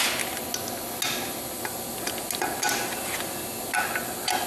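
Hand tools working on metal transmission parts: a few irregular sharp clicks and ticks, with a quick cluster about two and a half seconds in.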